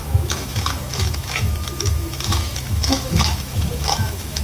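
Plastic bandaged 3x3 twisty-puzzle cube, an Isaev's Fused Bi-Clock, clicking as its layers are turned one after another: a string of light, irregular clicks, a few each second.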